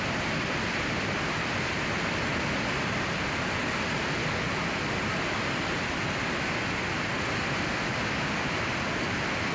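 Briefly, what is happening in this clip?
Flash-flood torrent of muddy water rushing and churning: a loud, steady rush of water.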